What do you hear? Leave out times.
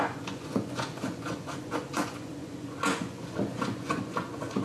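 Small irregular clicks and scraping of a precision screwdriver turning screws out of the plastic case of a RigExpert AA-200 antenna analyzer.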